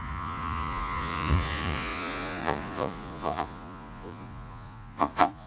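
Carved wooden serving trays knocking and clacking against each other as a small tray is nested back into the stack, a string of sharp knocks with the loudest three about five seconds in. A soft rushing noise sits under the first two seconds.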